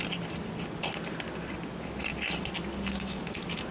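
Thin gold foil chocolate-coin wrapper crinkling as fingers pinch and press its folds, a run of small irregular crackles.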